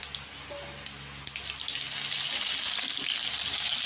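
Sliced onions hitting hot oil in a kadai. A light crackle from the tempering oil breaks suddenly, about one and a half seconds in, into a loud, steady sizzle as the onions start to fry.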